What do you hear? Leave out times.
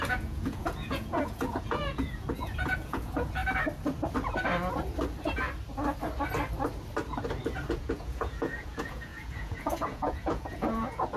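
Chickens clucking.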